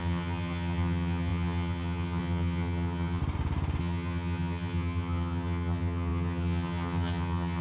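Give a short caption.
Wood-Mizer LX25 band sawmill running, its band blade cutting along a rotten hemlock log as the saw head is pushed through.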